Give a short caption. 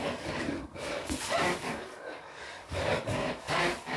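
A person breathing hard through sit-ups, a string of short, forceful breaths, with clothing rubbing and shifting on an exercise mat.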